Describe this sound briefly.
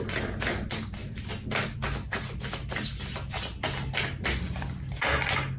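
Tarot deck being shuffled by hand.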